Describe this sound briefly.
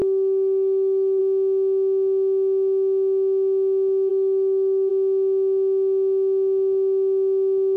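Steady reference test tone of the colour-bar leader on a videotape.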